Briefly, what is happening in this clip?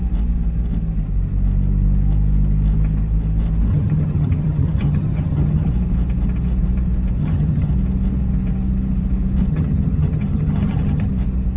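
Car engine and tyre rumble heard from inside the cabin while driving on a brick-paved road. The engine note climbs and drops a few times as the car speeds up and slows.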